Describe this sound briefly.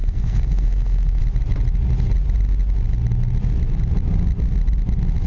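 Suzuki Grand Vitara's engine heard from inside the cabin as the SUV drives through deep snow, its note rising and falling with the throttle.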